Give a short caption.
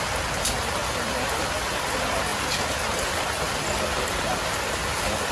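Steady rain falling: an even hiss with a few sharper drop ticks here and there.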